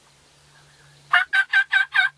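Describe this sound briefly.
Wild turkey gobbler gobbling.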